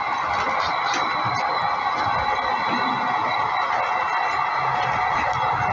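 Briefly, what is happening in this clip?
HO-scale model train running on the track.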